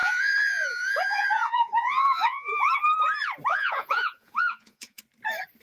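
A young girl screaming, one long high-pitched scream held for about two seconds, followed by a rapid string of short squealing cries, in fright at the grasshopper she is trying to grab.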